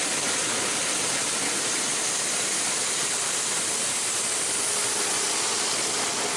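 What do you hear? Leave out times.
Combine harvesters running steadily while cutting rapeseed: a dense, continuous din of engine and threshing machinery.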